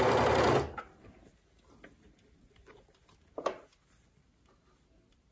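Overlocker (serger) running fast as it stitches a neckband seam, stopping suddenly under a second in. After that there is only faint fabric handling, with one short rustle or click a little after three and a half seconds.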